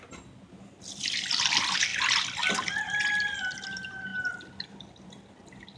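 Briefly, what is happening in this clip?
Water poured from a plastic bucket onto a cloth-covered sand-and-gravel filter bucket.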